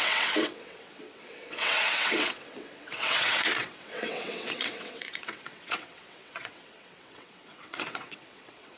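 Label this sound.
model train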